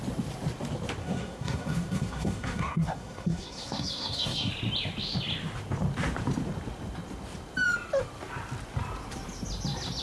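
Cocker spaniel puppy giving a short falling whimper. A songbird sings a quick descending trill twice in the background.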